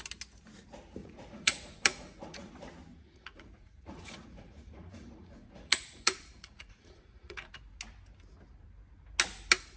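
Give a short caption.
Click-type torque wrench tightening the timing-chain guide bolts on an Audi A5 2.0 engine to 20 Nm.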